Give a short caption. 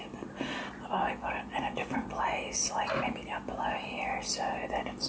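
Close-miked mouth sounds of chewing crispy battered fish and potato wedges.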